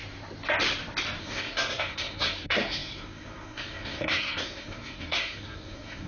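Staffordshire bull terriers tussling: a string of short, irregular scuffling sounds.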